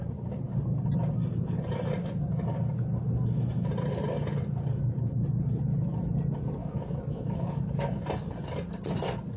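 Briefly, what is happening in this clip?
Shopping cart rolling across a smooth store floor.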